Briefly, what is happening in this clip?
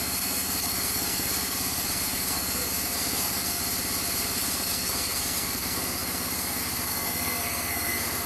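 Sawmill band saw running steadily as a crooked mahogany log is fed through its blade, giving a constant machine drone with steady tones.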